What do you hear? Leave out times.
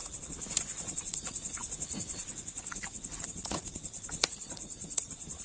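Crickets chirping in a steady, fast-pulsing high trill, with a few sharp clicks scattered through it.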